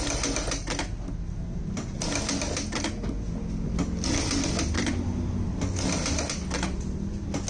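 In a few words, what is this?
sewing machine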